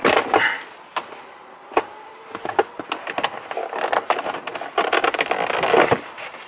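Leather shift boot and its clip-in plastic frame on a BMW E46 being worked loose and pulled up off the centre console around the shift lever: scattered plastic clicks and small knocks, then a busier run of clicking and scraping from about two and a half to six seconds in as the frame's clips come free.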